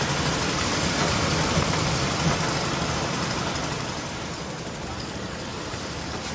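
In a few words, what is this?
boat engine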